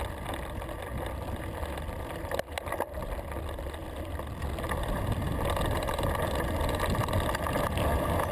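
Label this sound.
mountain bike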